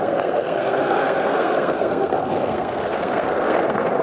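Skateboard wheels rolling on asphalt: a steady, loud rumble.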